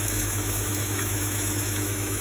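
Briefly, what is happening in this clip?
Tuna-and-egg mixture cooking in a pan under melting cheese, a steady sizzling and bubbling.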